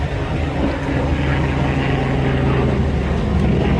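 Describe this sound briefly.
Vehicle engine idling.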